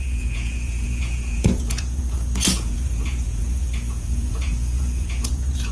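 A hand-held lighter clicking twice, two sharp clicks about a second apart, against a quiet steady low hum.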